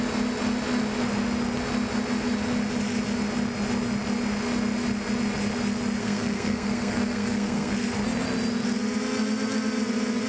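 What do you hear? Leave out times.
DJI Flamewheel 450 quadcopter's electric motors and propellers buzzing close to the onboard camera, a steady whine whose pitch shifts with throttle.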